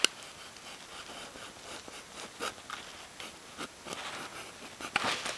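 Stanley utility knife cutting and scraping at the outer jacket of a quad-shield coax cable, with handling rustles. A sharp click comes just after the start, and a run of scratchy clicks near the end.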